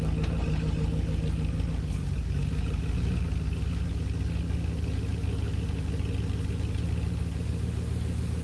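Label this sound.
car engine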